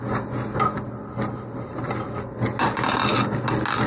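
Handling noise from model rocket recovery gear being packed by hand: soft clicks and rustles, then, about three seconds in, a louder stretch of crinkling and light clinks as the folded plastic parachute and the metal snap swivel are handled.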